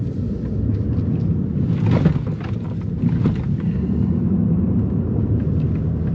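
Pickup truck driving slowly on a rough dirt road, heard from inside the cab: a steady low rumble of engine and tyres, with a few short knocks and rattles about one and a half and three seconds in.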